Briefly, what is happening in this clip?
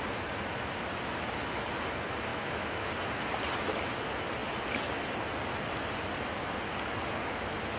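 Steady rushing of turbulent water churning in the outflow below a dam, with a couple of brief clicks.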